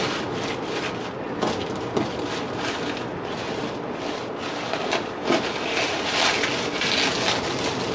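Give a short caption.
Saran plastic wrap crinkling and rustling faintly, with scattered small crackles, as hands roll soft cheese cracker dough into a log inside it.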